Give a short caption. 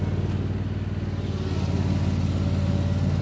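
Simplicity Broadmoor garden tractor's engine running steadily under load while towing a trailer full of firewood.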